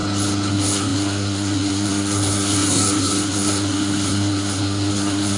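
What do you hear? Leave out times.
Myford lathe running with a steady hum while its cutting tool takes a very light pass along a spinning brass workpiece, a faint scraping of the cut over the machine's sound.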